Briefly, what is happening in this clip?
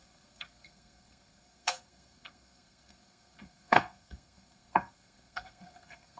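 Small electric waffle maker being handled.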